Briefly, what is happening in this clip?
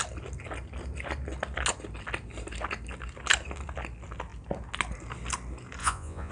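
Close-miked eating sounds: chewing of soft, chewy rice cakes and crunching bites into crispy fried chicken coating.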